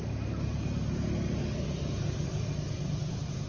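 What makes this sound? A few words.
engine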